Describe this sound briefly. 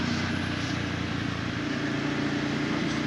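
Ducati motorcycle engine running steadily as the bike is ridden along at road speed.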